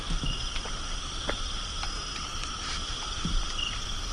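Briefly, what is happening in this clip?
Night-time chorus of calling insects, a steady high chirring with repeated short chirps. Irregular footsteps and small knocks on a hard floor sound over it.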